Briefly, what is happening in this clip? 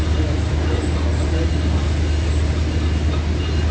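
Tri-Rail commuter train in motion, heard from inside the passenger coach: a steady low drone with even running noise over it.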